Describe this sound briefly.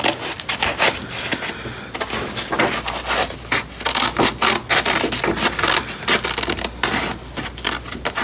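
Small red-handled scissors cutting through a paper sheet: faint, irregular snips in quick runs with short pauses between them.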